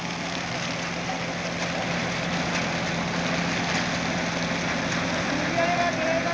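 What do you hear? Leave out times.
John Deere 5310 diesel tractor engine running steadily under load, pulling a Happy Seeder through loose paddy straw, with crunching and crackling from the straw being worked.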